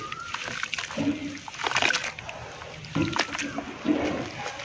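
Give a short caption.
Hands squeezing and swishing thick wet mud in a plastic tub, making irregular wet squelches and sloshing splashes, with a few louder squelches spread through.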